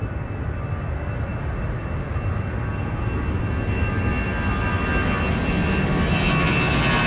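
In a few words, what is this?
jet engine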